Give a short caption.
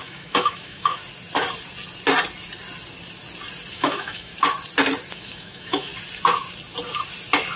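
A metal fork stirring scrambled eggs in a nonstick frying pan, its tines clicking and scraping against the pan in quick, irregular strokes over a faint steady sizzle of the eggs cooking.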